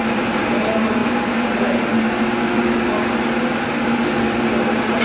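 Steady machinery hum with a constant low tone.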